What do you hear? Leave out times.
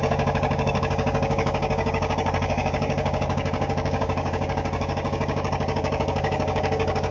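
A fishing boat's engine running steadily under way, with a fast even pulse.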